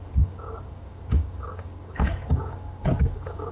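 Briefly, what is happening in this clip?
Computer keyboard being typed on: a few separate clicks.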